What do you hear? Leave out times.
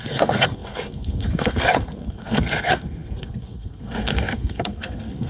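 A kitchen knife cutting a lemon on a plastic cutting board: several sharp knocks of the blade meeting the board.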